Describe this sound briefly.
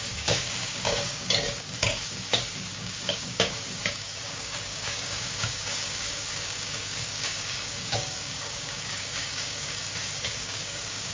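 Minced pork sizzling in oil in a wok while it is stir-fried to break it up and brown it.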